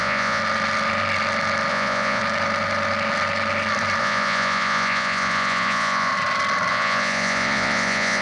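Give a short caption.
BMW R nineT's air/oil-cooled boxer twin running steadily at cruising speed, its note drifting slightly up and down with the throttle, over a continuous rush of wind and road noise.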